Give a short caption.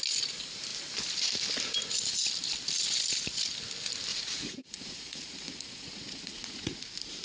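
Wood campfire crackling and popping while metal tongs rake glowing embers. After a sudden cut it turns much quieter, with sparse clicks of a knife slicing carrot rounds that drop into an aluminium pot.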